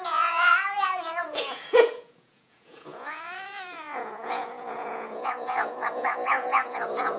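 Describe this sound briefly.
Black domestic cat yowling in wavering caterwauls.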